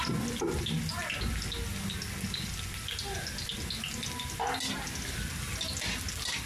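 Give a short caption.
Cubed vegetables sizzling and crackling in hot oil in a metal wok as they brown.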